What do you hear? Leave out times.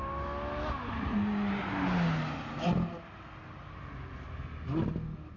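Ferrari 458's 4.5-litre V8 accelerating hard through the gears, its pitch climbing with each gear and dropping at each upshift.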